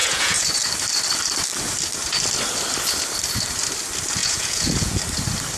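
Skis scraping and crackling over packed snow while being towed uphill on a drag ski lift, with a few low bumps about five seconds in.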